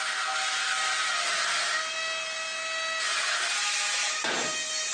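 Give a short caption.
Suction fan of a remote-control wall-climbing toy tank running with a steady whine and hiss while the tank clings to the ceiling.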